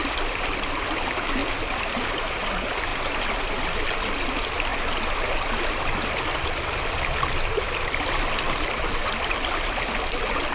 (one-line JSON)
{"title": "Pačkėnai, Lithuania, the river", "date": "2020-02-18 15:10:00", "description": "river Viesa. fallen trees form some kind of dam.", "latitude": "55.44", "longitude": "25.57", "altitude": "143", "timezone": "Europe/Vilnius"}